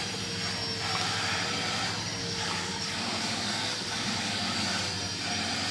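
A small motor running steadily: a constant hum with a thin high whine that wavers slightly in pitch.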